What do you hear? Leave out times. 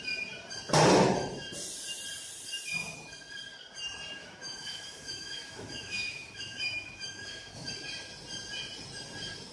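5-gallon (19 L) water bottle filling line running: steady machine clatter with high tones coming and going.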